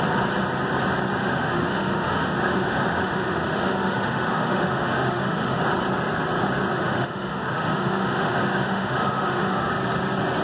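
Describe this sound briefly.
Laser engraving machine running as it etches a picture into granite: a steady, unchanging whir and hum.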